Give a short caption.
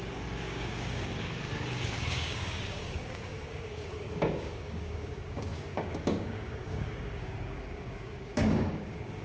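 Hyundai i20's 1.4-litre diesel engine idling steadily.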